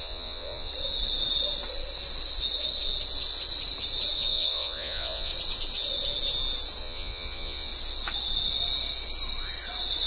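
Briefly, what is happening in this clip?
Steady, high-pitched chirring like a chorus of crickets, pulsing rapidly.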